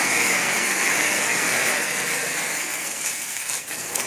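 Anar (flower pot) firework fountain hissing steadily as it sprays sparks, weakening over the last second or so and dying out near the end.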